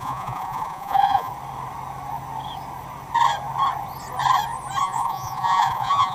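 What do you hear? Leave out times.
A large flock of migrating birds calling in flight overhead.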